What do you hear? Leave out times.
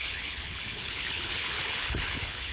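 Small waves lapping and clicking at the lake's edge, over a steady outdoor hiss.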